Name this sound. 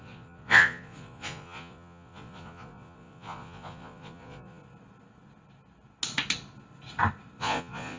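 measuring spoon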